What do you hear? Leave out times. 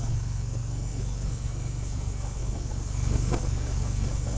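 Motorcycle engine running at road speed under a heavy rumble of wind buffeting the microphone.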